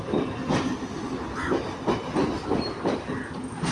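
Sri Lanka Railways Class S9 diesel multiple unit passing close beneath, its wheels clattering over the rail joints in an irregular run of sharp knocks over a steady rumble.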